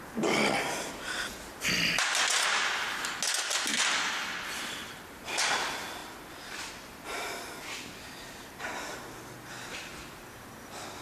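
A man's forceful breathing during a heavy lift: hard hissing exhales and snorts, loudest in a cluster about one and a half to three and a half seconds in with a few sharp clicks among them. Fainter breaths follow, a second or two apart.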